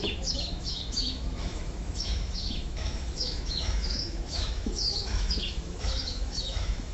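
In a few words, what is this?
bird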